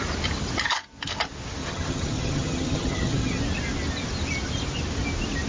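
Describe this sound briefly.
Outdoor ambience: a steady low rumble with birds chirping here and there.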